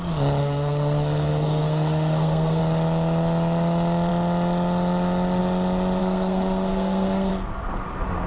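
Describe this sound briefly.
MK6 Golf GTI's turbocharged 2.0-litre four-cylinder, breathing through an APR turboback exhaust with a catless downpipe, accelerating hard through the gears. The engine note climbs steadily and falls sharply at each upshift.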